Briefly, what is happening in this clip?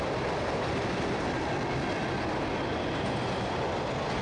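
Empty ethanol tank cars of a freight train rolling past at speed: a loud, steady clatter and rumble of steel wheels on the rails.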